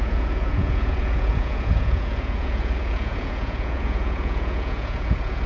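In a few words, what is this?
bull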